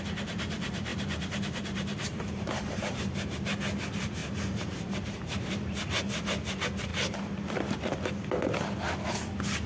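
Cloth rubbing back and forth over a bicycle saddle cover in quick, faint strokes, wiping off a screen-printed decal with repellent lotion. A few louder strokes come near the end, over a faint steady hum.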